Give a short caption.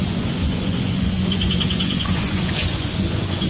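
Tropical swamp insect chorus: a continuous high-pitched trill.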